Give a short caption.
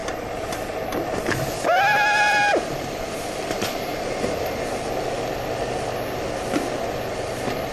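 Electric hand drill run in short bursts.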